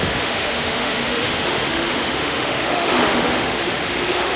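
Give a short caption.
Steady rushing background noise of a workshop.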